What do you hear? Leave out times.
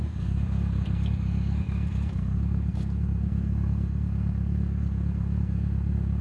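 Car engine running as the car drives by close to the ground, its pitch rising and falling.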